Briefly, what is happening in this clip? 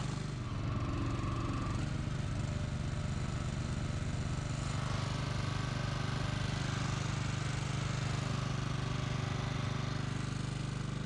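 Small gas engine of a log loader's hydraulic power pack running steadily while the crane swings and lifts logs, with a high hydraulic whine coming and going as the controls are worked.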